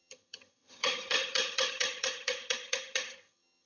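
A hammer strikes a screwdriver against metal: two light taps, then about ten sharp strikes at about four a second, each with a short metallic ring. This is the screwdriver being driven to bend back the locking tabs on a Clinton engine's connecting rod cap bolts so the piston can be removed.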